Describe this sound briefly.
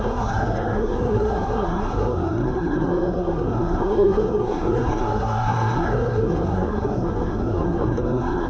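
Restrictor-class dirt-track sprint car's engine heard from the cockpit, running flat out at high revs with its pitch dipping and rising through the corners.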